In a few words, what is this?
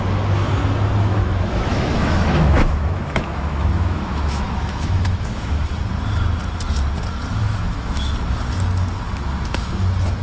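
plastic sheeting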